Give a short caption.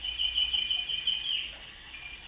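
Caged canaries singing: bursts of fast, high trills and chirps, with pauses between phrases.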